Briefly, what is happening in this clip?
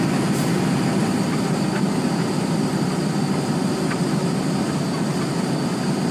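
Steady road noise inside the cabin of a moving vehicle: a constant low rumble from tyres and engine as it drives along.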